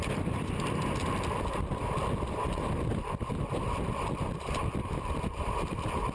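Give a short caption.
Wind rushing and buffeting over the microphone of a camera mounted on a racing bicycle speeding downhill on asphalt, mixed with the noise of the bicycle tyres rolling on the road. It is a loud, steady, fluttering rush that does not let up.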